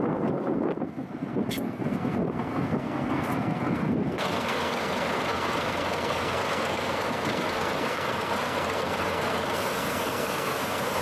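Gusty wind buffeting the microphone with a sharp click about one and a half seconds in, then, after an abrupt change, the steady running noise of heavy vehicle engines.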